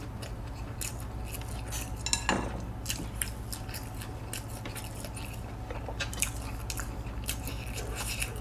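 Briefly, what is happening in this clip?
Close-miked chewing and biting of a sugar-coated fried Korean hot dog (corn dog), with wet mouth sounds and scattered small clicks and taps, over a steady low hum.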